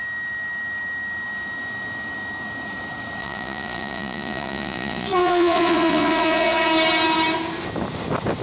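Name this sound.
train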